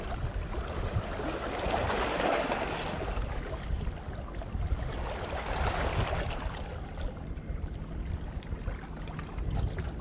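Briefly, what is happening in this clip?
Wind rumbling on the microphone while small waves wash against shoreline rocks.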